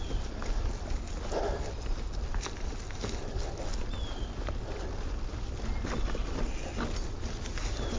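Mountain bike climbing a dirt singletrack: a steady low rumble of wind and ground noise on the microphone, with irregular clicks and rattles from the bike jolting over the trail. A few brief high chirps come through now and then.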